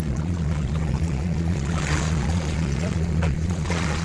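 Wind buffeting the phone's microphone: a steady low rumble, with faint rises of hiss about two seconds in and near the end.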